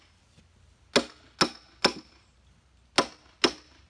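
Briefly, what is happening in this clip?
A hatchet used as a hammer striking metal, tapping clips onto the ends of a steel axle rod: about eighteen sharp blows in short runs of two or three, each with a brief metallic ring.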